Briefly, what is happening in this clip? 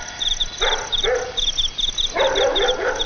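Dogs howling.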